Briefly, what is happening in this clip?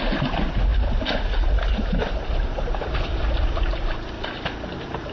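A hooked fish thrashing on the line at the water's surface, with many quick splashes over a low rumble.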